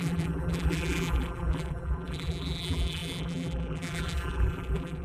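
Street traffic: motor vehicles running past on the road, a steady low engine rumble that swells about three and a half seconds in.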